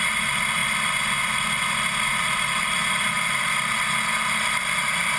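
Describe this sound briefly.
Harley-Davidson Heritage Softail's V-twin engine running at steady cruising speed, heard from a camera mounted low by the front wheel, under a steady haze of wind and road noise.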